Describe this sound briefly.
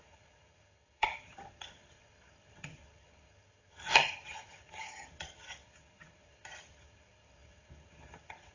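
Kitchen knife cutting the hard core off pineapple spears on a wooden cutting board.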